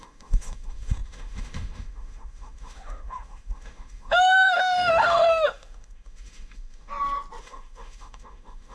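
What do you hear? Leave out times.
Roosters crowing.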